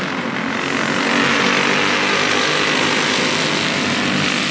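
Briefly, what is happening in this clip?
Several racing go-kart engines buzzing at high revs, their pitch rising and falling as the karts accelerate and ease off through the oval's turns.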